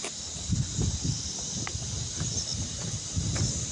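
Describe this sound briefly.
Footsteps on a stony mountain trail, irregular soft thuds with an occasional click, over a steady high buzz of insects.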